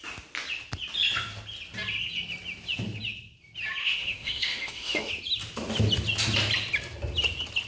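A brood of young chickens chirping and clucking: many short, high peeps one after another, with some rustling and bumps around the middle and later on.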